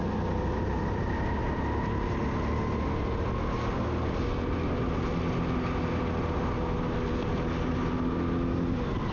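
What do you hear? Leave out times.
SR5 200cc go-kart engine running hard around a track, its pitch rising under acceleration and dropping as it slows, over and over.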